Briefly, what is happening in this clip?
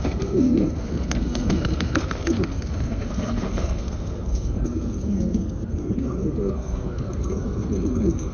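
A flock of domestic pigeons cooing, many low, falling coos overlapping throughout.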